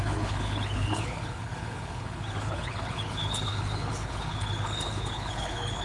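Komatsu mini crawler dozer's diesel engine running steadily as the machine pushes soil with its blade. A high, wavering squeal rises over the engine in the second half.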